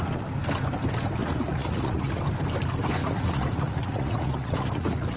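Wind buffeting the microphone in a steady low rumble, with choppy water splashing and lapping in many small irregular splashes.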